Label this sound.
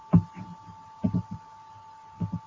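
thumps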